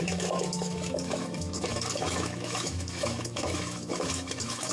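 Cut bitter melon pieces tossed by hand with salt in a stainless steel bowl, the pieces knocking and clicking irregularly against the metal. The salting draws water out of the bitter melon.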